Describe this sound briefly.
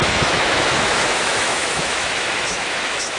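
Ocean surf washing onto a beach, a steady rush of waves.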